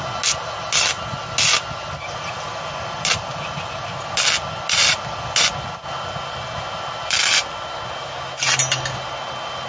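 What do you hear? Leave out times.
MIG welder tack-welding steel wire hooks onto a square steel tube.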